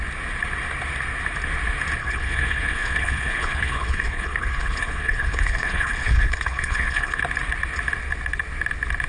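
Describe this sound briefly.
Wind rushing over the microphone and the rattle and rumble of a mountain bike descending a rough dirt trail.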